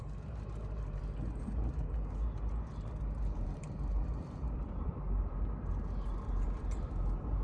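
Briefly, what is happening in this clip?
Charter fishing boat's engine coming up abruptly and running steadily with a deep drone.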